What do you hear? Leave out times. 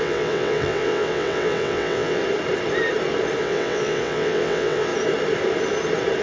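Pet grooming dryer running steadily.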